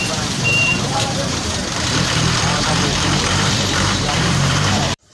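Vehicle reversing alarm beeping about three times every two seconds, stopping about half a second in. Under it are a running engine and street noise with voices. The sound cuts off abruptly just before the end.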